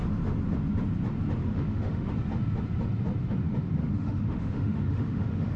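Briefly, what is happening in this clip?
LMS 4-6-2 Pacific steam locomotive 6233 Duchess of Sutherland pulling away with its train.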